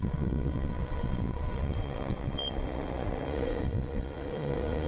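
Electric bike being ridden on a road: a steady motor whine over tyre and wind rumble, with two brief high chirps.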